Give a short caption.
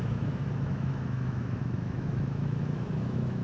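Road traffic heard from a bicycle on a busy city street.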